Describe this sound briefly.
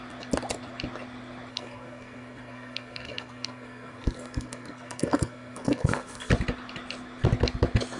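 Computer mouse clicks and bursts of keyboard typing, irregular taps bunched into clusters, over a steady low hum.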